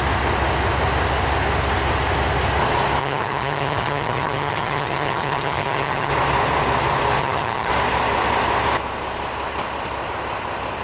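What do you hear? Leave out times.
A JR Shikoku 1000-type diesel railcar idling at a platform: a steady, loud low engine hum.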